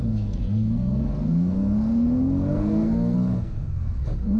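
Car engine heard from inside the cabin under hard acceleration: its pitch climbs steadily for about three and a half seconds, drops at a gear change, then climbs again near the end.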